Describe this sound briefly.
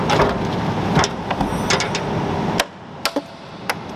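Scattered light clicks and knocks from handling an electric aircraft's battery pack.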